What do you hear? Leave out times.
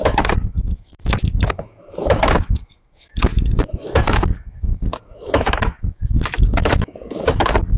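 Skateboard on a wooden backyard quarter pipe: wheels rolling on the plywood, and the board clacking against the ramp's coping and slapping down on the surface during blunt kickflip attempts, in short chopped-up bursts that start and stop abruptly.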